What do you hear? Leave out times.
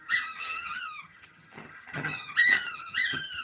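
A dog's squeaky toy squeaking over and over as the dog bites and chews it: quick runs of short, high squeaks that slide in pitch, with brief pauses between the runs.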